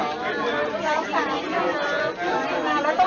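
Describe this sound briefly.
Several people talking at once: overlapping chatter from a small crowd in a room, with no single voice standing out.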